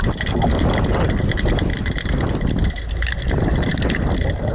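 Wind buffeting an outdoor microphone over the wash of surf breaking below, with scattered small clicks and knocks.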